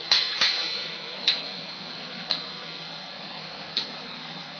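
Stream water running through a concrete culvert pipe, a steady echoing hiss. About six sharp knocks ring out inside the pipe at uneven intervals; the two loudest come close together in the first second.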